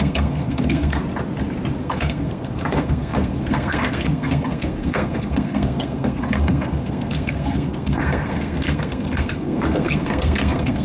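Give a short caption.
Small, irregular metal clicks and taps as hands handle and fit parts of a 1936 Zeiss Ikon Super Ikonta folding camera.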